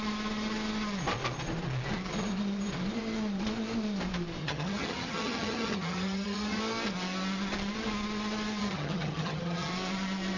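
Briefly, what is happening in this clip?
Citroën DS3 R5 rally car's turbocharged 1.6-litre four-cylinder engine, heard from inside the cabin, running hard at high revs.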